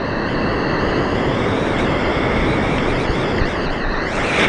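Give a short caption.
Sea surf washing around rocks, a steady rush of water mixed with wind on the microphone.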